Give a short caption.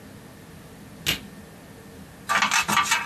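Handling noise as hands move speaker wire and a soldering iron over a metal cookie tin.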